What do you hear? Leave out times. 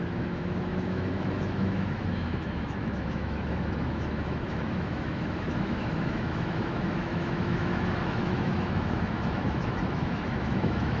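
Car driving along a road, heard from inside the cabin: steady engine and tyre noise.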